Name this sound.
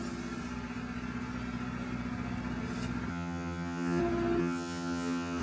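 train engine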